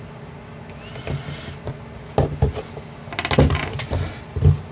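Small clicks and knocks of frame standoffs and a carbon-fibre quadcopter plate being handled and pressed into place. They come irregularly, starting a little over two seconds in.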